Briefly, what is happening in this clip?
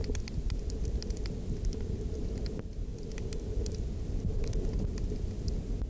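Underwater sound picked up by a camera in a waterproof housing: a steady, muffled low rumble of moving water, with many small scattered clicks and crackles.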